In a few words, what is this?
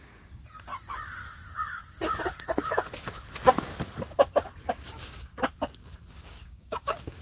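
chicken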